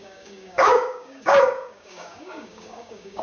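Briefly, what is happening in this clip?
A dog barking in play: five loud, sharp single barks at uneven intervals, with quieter sounds in between.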